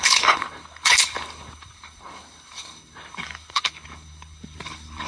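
Magazine and rifle handling between strings of fire: a few sharp plastic clicks and clacks, the loudest about half a second in, then a couple of faint ticks, as the empty magazine is swapped for a polymer 5.56 AK magazine.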